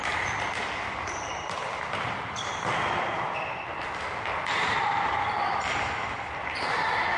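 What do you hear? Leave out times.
Youth football training: balls being kicked and bouncing, with many sharp knocks throughout, brief high squeaks, and children's voices in the background.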